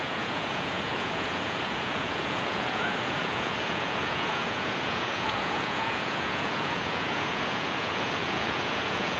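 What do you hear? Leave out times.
Fast-flowing typhoon floodwater rushing through a village, with heavy rain falling, heard as a loud, steady, even wash of noise.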